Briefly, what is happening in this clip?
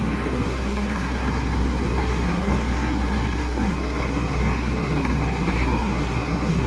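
Engine of an olive-harvest machine running steadily.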